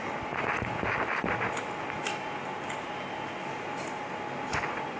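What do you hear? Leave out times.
Eating sounds from a person chewing a mouthful of khichuri eaten by hand.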